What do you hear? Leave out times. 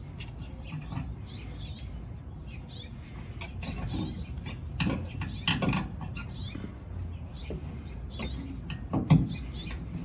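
Irregular clicks, taps and knocks of small metal hardware being handled and fitted by hand: a hex bolt, lock washer and flat washers going through a bracket on a pickup's frame. A few sharper knocks stand out among them.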